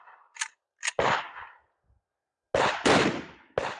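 Serbu Super Shorty 12-gauge pump shotgun firing buckshot: two loud shots about a second and a half apart, with the clack of the pump being worked just before the first. A shorter, sharper bang follows about a second after the second shot.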